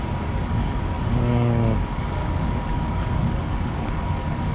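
Steady low background rumble, with a man's brief hum about one and a half seconds in.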